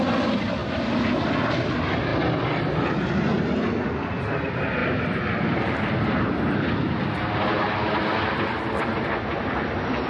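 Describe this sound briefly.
Fighter jet flying overhead.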